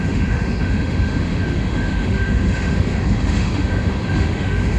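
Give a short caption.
Empty coal cars of a BNSF coal train rolling past, a steady rumble of steel wheels on rail.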